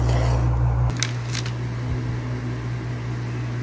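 Steady low hum of room noise that changes abruptly about a second in, followed by two short crisp clicks or rustles, then quieter room tone.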